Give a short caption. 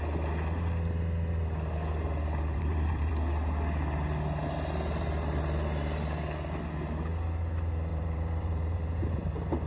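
Caterpillar 289C compact track loader's diesel engine running steadily as the machine drives and turns on its rubber tracks, with a steady whine over the engine hum.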